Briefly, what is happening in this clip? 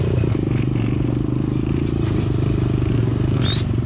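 Eagle Motorsport 250cc quad bike engine running under load on a rocky climb, the revs rising and falling in places. Stones click and clatter under the tyres.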